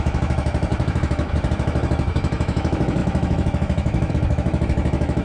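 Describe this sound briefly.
Engine of an outrigger fishing boat running steadily under way, with a fast, even chugging.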